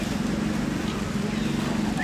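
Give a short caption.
A steady low mechanical hum, like a motor running.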